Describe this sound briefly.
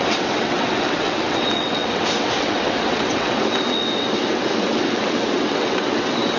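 Steady mechanical running noise with short high squeaks coming irregularly, a dozen or so times.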